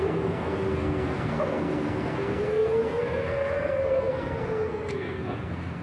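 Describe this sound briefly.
Roadside traffic noise.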